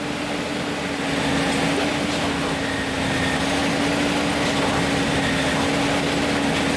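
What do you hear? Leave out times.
Plasser & Theurer heavy track maintenance machine working on a railway switch.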